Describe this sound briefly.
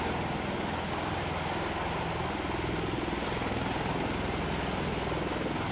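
MV-22 Osprey tiltrotor hovering in helicopter mode, its twin proprotors and turboshaft engines making a loud, steady noise with a low throb underneath.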